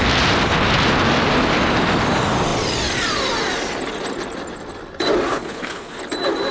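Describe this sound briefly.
Onboard sound of a Traxxas E-Revo 2 electric RC monster truck driving fast over cobblestones: a loud, rough rumble with the motor's whine rising and falling as it speeds up and slows.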